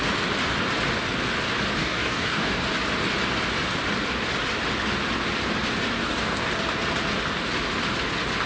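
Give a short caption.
Steady rain falling on wet gravel.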